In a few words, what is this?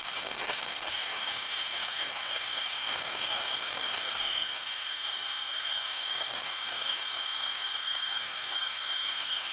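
bandsaw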